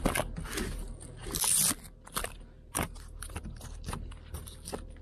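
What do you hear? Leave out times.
Boots crunching and scraping in snow, irregular steps and shuffles as someone walks up and crouches.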